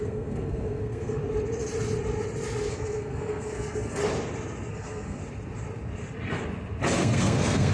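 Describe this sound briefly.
Freight cars rolling past close by, their wheels running on the rails in a steady rumble.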